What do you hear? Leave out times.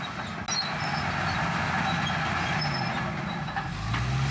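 Komatsu D65PX crawler bulldozer's diesel engine running under load as it pushes soil.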